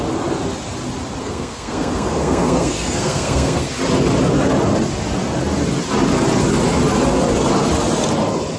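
Carpet cleaning machine running over carpet, a steady rushing noise that swells and eases every second or two with each pass, breaking off for a moment near the end.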